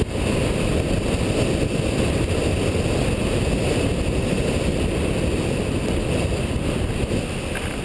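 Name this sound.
wind noise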